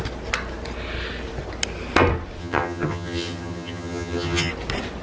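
A few light knocks and clicks of a handheld camera being handled and turned around, the sharpest one a little over one and a half seconds in, against a quiet room background.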